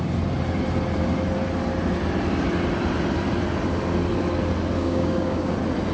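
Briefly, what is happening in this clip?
Tracked rice combine harvester running steadily at close range as it moves through the rice: a low, even engine drone under the noise of its machinery.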